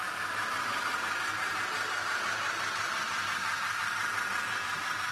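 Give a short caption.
Steam locomotive sounds from a Bachmann factory-installed sound decoder in an N scale Pere Marquette model, playing through its tiny onboard speaker along with faint wheel-on-rail noise. The sound runs steady without a break as the engine crosses the auto-reversing section, meaning the reverser switched polarity cleanly with no glitch.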